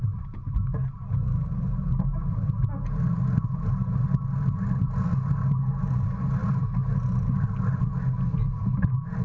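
Wind buffeting the microphone of a camera mounted on a sailing yacht under way, a loud steady rumble, with water rushing past the hull. Scattered short clicks and a faint steady hum sit above it.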